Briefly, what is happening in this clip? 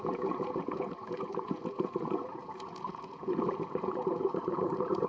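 Scuba diver breathing through a regulator underwater.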